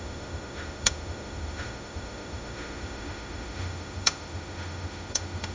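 Stick insect gnawing: scattered sharp clicks at irregular intervals, about five clear ones, the loudest about half a second in and several close together near the end.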